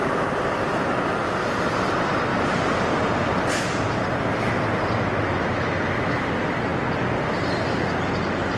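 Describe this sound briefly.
Semi-trucks running past on the road.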